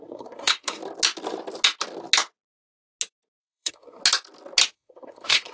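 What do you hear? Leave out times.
Small magnetic balls clicking sharply as rows of balls snap onto one another, with stretches of dense rattling clicks as a slab of balls is pressed and settled into place.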